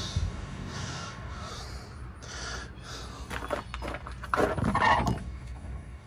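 A man breathing heavily close to the microphone: a run of short breaths, then a louder huff about four and a half seconds in.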